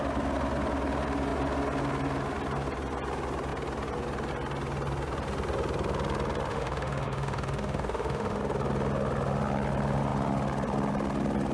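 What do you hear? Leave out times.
Single-engine Airbus AS350-type helicopter, its main rotor and turbine running continuously as it flies in and descends to land.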